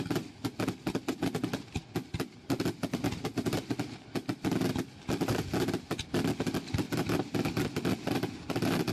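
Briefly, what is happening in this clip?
Daylight fireworks display: a dense, near-continuous barrage of bangs and crackling from aerial shells bursting overhead.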